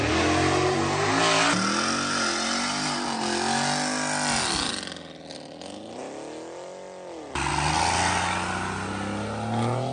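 Performance car engines revving hard, in short clips that change abruptly about one and a half and seven and a half seconds in. Around the middle, one engine's pitch drops away and climbs back up.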